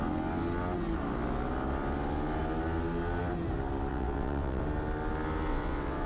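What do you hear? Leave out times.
Yamaha R15 V4's 155 cc single-cylinder engine accelerating hard from low speed.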